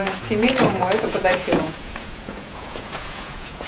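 A woman's voice speaking briefly, then quiet room tone with a few faint clicks.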